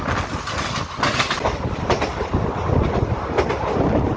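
Passenger train coaches running at speed, heard from an open doorway: a steady rumble of wheels on the rails with a few irregular clacks.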